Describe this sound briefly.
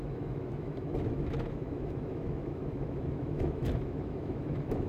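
Car driving on city streets.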